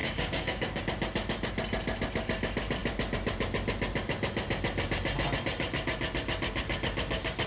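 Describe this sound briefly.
Excavator-mounted hydraulic breaker hammering pavement in rapid, evenly spaced blows over a diesel engine's running.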